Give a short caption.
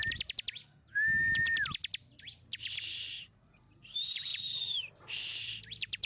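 Bar-winged prinia (ciblek) singing loudly and almost without pause.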